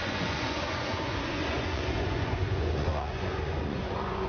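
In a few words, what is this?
jet engine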